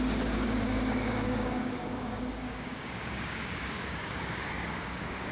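Diesel freight locomotive approaching, its engine a steady low drone that fades about two seconds in, over a steady haze of wind noise.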